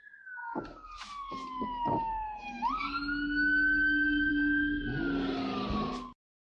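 Police car siren wailing: a falling tone that sweeps sharply back up about three seconds in, holds, then falls again, with a few sharp ticks in the first two seconds. The sound cuts off abruptly near the end.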